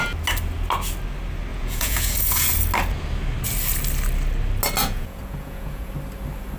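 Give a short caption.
Steel bowls and a mixer-grinder jar clink and knock as garlic and shallots are handled.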